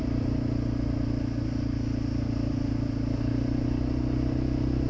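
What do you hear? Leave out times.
Quad bike (ATV) engine running steadily while riding, with small changes in engine speed now and then.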